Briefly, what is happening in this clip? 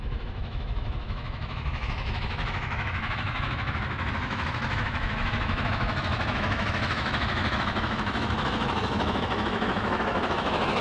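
Steam locomotive hauling a train of coaches running past.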